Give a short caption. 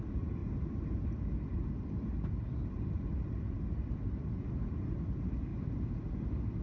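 Steady low roar of engines and airflow inside the cabin of a Boeing 737-800 on approach with flaps extended.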